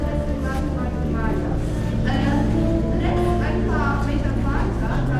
Święta Lipka, Poland, church yard
people coming out of church after the concert
12 August 2014